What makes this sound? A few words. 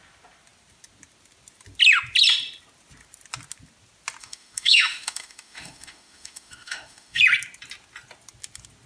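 budgerigar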